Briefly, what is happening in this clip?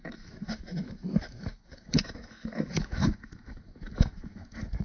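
Camera handling noise: irregular knocks, scrapes and rubbing as the camera is picked up and moved about against a backpack.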